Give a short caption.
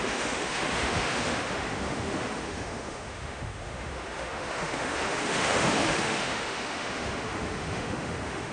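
Small waves breaking gently on a sandy shore and washing up the beach.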